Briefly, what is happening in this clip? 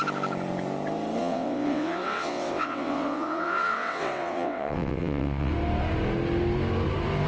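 1969 Camaro's twin-turbo LSX V8 running at full throttle on a half-mile pass.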